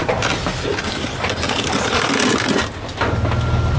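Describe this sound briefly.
Metal baking tray scraping and clinking as it is pulled out of a brick oven.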